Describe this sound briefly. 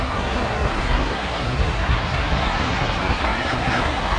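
Mediterranean surf washing onto a sand beach in a steady rush.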